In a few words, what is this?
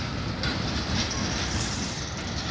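freight train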